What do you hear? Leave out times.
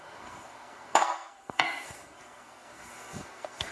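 Dough being pressed out by hand and rolled with a rolling pin on a hard countertop: soft rubbing and handling with several sharp knocks.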